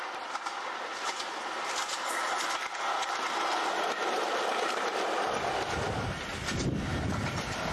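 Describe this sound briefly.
Passenger train approaching and passing close by, growing louder as it nears, its wheels clacking over the rail joints.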